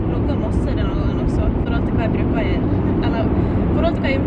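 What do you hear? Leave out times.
Steady engine and road rumble inside a car's cabin.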